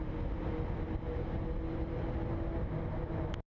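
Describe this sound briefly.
Motorcycle engine running steadily at cruising speed inside a road tunnel, under a heavy low rumble of wind and road noise.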